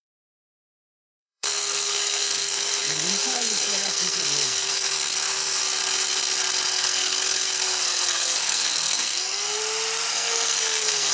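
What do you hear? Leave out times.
Angle grinder with an abrasive cutting disc cutting through a motorcycle's steel rear rack: a steady high whine over a harsh grinding hiss.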